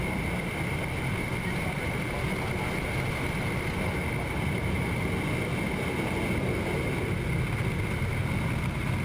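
Steady noise of a Boeing 777F climbing just after takeoff: engine and airflow noise with a steady high-pitched whine on top.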